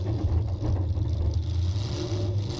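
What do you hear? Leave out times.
V8 dirt-track race car engine heard on board, revving up and easing off lap after lap.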